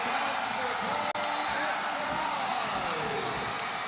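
Large arena crowd of basketball fans cheering and shouting, many voices together, loud and steady.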